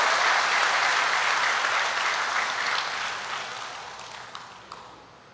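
A large audience applauding, loudest at the start and dying away steadily over about five seconds.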